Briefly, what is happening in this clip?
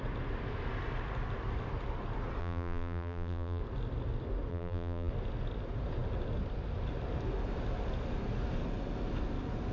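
Steady wind buffeting on the microphone and low road rumble from a camera moving along a paved street.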